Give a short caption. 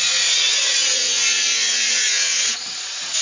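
Corded angle grinder with a thin cut-off wheel slicing through the sheet steel of a car trunk lid. It runs in several long cuts with a high whine, and the motor winds down with a falling pitch in the pauses between cuts.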